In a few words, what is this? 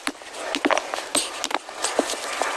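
knocks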